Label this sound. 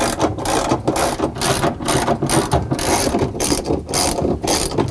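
ratchet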